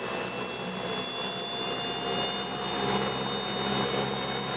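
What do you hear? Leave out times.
Aérospatiale SA-318C Alouette II's Turbomeca Astazou turboshaft engine running with the main rotor turning on the ground.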